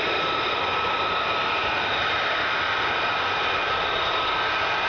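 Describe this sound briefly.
Lockheed Martin F-35A Lightning II's jet engine running at taxi power as the fighter taxis past.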